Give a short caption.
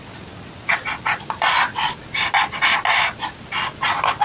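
Black marker pen drawing lines on paper, a faint scratching in many short, irregular strokes.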